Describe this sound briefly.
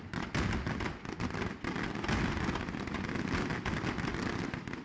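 Closing fireworks display.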